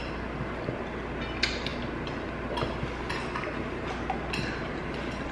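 Table sounds of a meal: scattered light clicks and clinks of a fork and dishes, the sharpest about one and a half seconds in, over a low steady hum.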